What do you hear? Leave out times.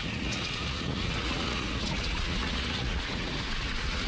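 Wind buffeting the microphone of a camera on a mountain bike descending a rough dirt singletrack. Under it runs the steady rumble of knobby tyres on the dirt, with frequent rattles and knocks from the bike over bumps.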